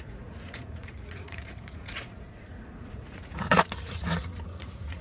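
Large snakehead fish being cut into round steaks on a boti, the upright fixed curved blade: a few sharp crunching cracks as the blade goes through the scaled skin and backbone, the loudest about three and a half seconds in.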